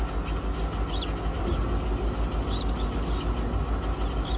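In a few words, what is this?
guinea keet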